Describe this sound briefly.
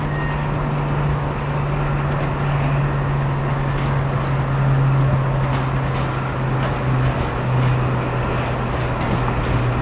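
Class 43 HST power car's diesel engine running as the train arrives slowly, its low hum easing down in pitch.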